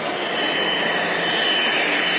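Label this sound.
model train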